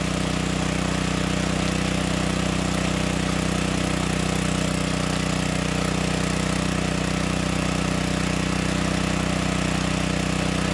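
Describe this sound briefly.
Small petrol-engine water pump running steadily, with water gushing from its outlet pipe.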